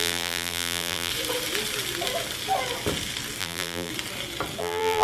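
Pupusas sizzling on a hot stovetop griddle as they are reheated: a steady sizzle that stops abruptly just before the end.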